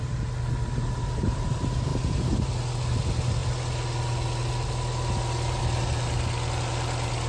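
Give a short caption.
Subaru WRX STI's EJ20 turbocharged flat-four engine idling steadily with the bonnet open.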